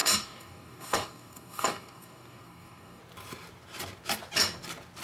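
Chef's knife chopping garlic cloves on a wooden cutting board: three separate knife strikes on the wood, then a quicker run of chops near the end.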